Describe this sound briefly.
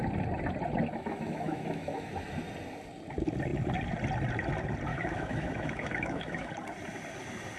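Scuba diver's breathing through a regulator, heard underwater.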